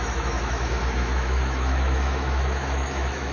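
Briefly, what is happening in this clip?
DHC-6 Twin Otter's turboprop engines and propellers running, heard from inside the cabin: a loud, steady drone with a faint high whine that rises and falls in pitch.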